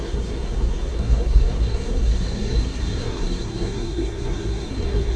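Microaces Airco DH.2 micro RC airplane flying, its electric motor and propeller giving a steady hum and a thin high whine that climbs slightly about halfway through.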